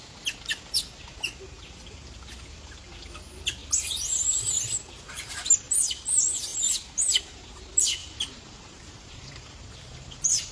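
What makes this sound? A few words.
baby monkey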